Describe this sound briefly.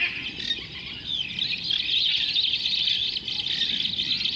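Dense chorus of many birds chirping and calling together.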